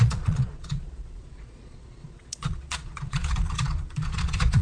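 Typing on a computer keyboard: a few keystrokes, a pause of about a second and a half, then a quicker run of key clicks.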